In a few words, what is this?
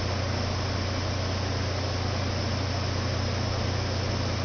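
room hum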